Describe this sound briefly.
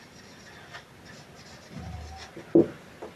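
Felt-tip marker writing on a whiteboard: faint scratchy strokes as a few words are written.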